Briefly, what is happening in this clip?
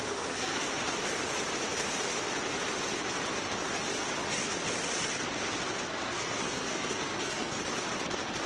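Steady rushing wind and road noise from a moving vehicle, continuous and unbroken.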